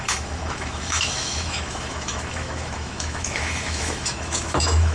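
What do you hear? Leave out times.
Wide pot of kimchi pork-bone stew simmering on a portable gas burner, a steady bubbling under light clicks of chopsticks and spoon against a bowl.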